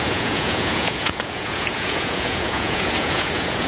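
Steady rushing of fast river rapids, an even wash of water noise with no break.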